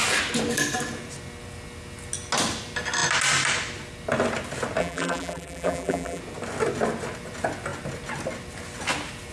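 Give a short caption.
Burner mounting bolts on a gas forge being fastened with a wrench: scattered metal clinks and knocks.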